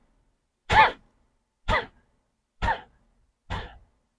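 A man's forceful exhalations in a yoga breathing exercise: six sharp breaths out, about one a second, each driven by pulling the belly in, growing fainter toward the end.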